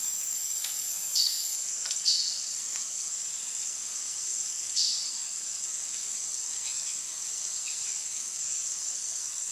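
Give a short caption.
Rainforest ambience: a steady high-pitched insect drone.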